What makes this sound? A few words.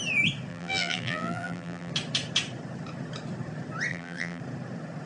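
parakeet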